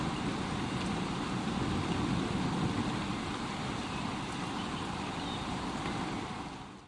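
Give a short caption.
Steady rain with a low rumble underneath.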